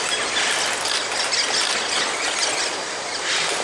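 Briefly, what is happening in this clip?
Outdoor ambience among trees.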